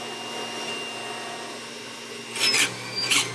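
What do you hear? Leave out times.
Old Breville Juice Fountain centrifugal juicer running with a steady motor whine.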